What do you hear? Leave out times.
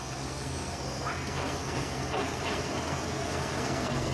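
Kominato Railway KiHa 200-series diesel railcar, its engine running steadily as it nears and passes at close range, growing louder.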